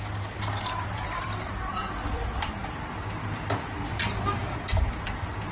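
Water poured from a plastic filter pitcher into a glass measuring jug of yogurt mixture. A few sharp clicks and knocks follow in the last couple of seconds.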